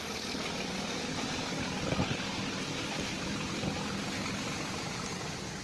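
Running noise of a metre-gauge toy train heard from an open coach doorway: a steady rumble and rattle of wheels on the track, with a couple of louder knocks about two and four seconds in.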